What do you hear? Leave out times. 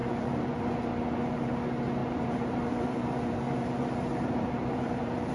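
24-inch ventilation fan running steadily and blowing air into an 84-foot flap duct: a constant low hum with overtones over a rushing of air.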